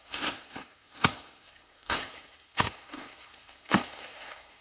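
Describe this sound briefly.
Crisp snaps of plant stems being picked off by hand.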